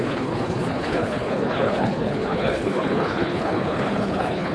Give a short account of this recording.
At the arrival zone of the fair. The sound of people talking, suitcases on rollers, announcements and the fair radio in the morning time. soundmap d - social ambiences and topographic field recordings